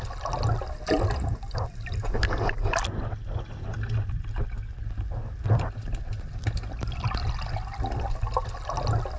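Underwater sound picked up through a waterproof camera housing: a steady low rumble of moving water, with scattered clicks and knocks.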